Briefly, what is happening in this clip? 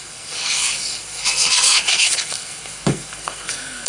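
Card and paper being handled and rubbed: short bouts of rustling and sliding.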